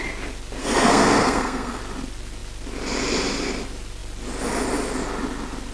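A woman breathing slowly and audibly while resting in child's pose after plank holds: three long breaths about two seconds apart, the first the loudest.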